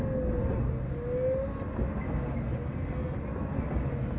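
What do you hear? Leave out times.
Caterpillar 953K track loader working: the diesel engine runs under load, its pitch rising and falling, with a steady clattering from the steel tracks.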